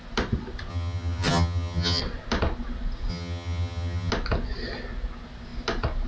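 Computer mouse clicks and keyboard keystrokes: about a dozen short, sharp clicks at irregular spacing, the loudest about a second in.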